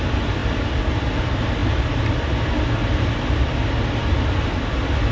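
Steady low rumble with an even hiss over it, unchanging throughout: constant background noise with no distinct events.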